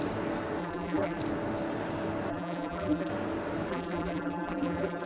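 Boeing 777-300 airliner's twin jet engines running steadily as it rolls out along the runway after touchdown, a dense rushing noise with a steady low hum.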